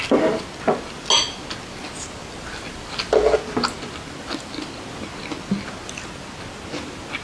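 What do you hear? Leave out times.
Close-up chewing of a crunchy iceberg-lettuce chicken wrap, with moist mouth sounds.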